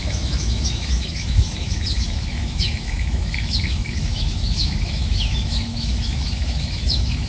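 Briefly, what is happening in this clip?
Small birds chirping in short, repeated calls over a low outdoor rumble. The background noise changes abruptly a few times.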